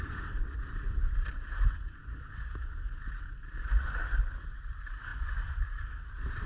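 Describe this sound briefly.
Wind buffeting the microphone of a moving camera, a low rumble that swells and dips, over the steady hiss of skis sliding on packed, groomed snow during a downhill ski run.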